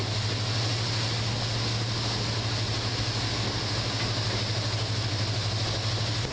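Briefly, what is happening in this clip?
Passenger train running, heard from inside the coach.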